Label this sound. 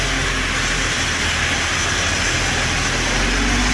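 vehicle engine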